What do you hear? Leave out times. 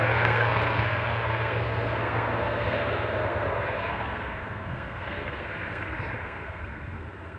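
Twin turboprop engines of an ATR 72-500 running at takeoff power, a steady low propeller drone over a broad engine rush.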